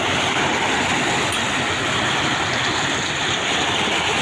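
Choppy sea water sloshing and splashing around moored outrigger fishing boats and a stone seawall: a steady rushing wash of waves.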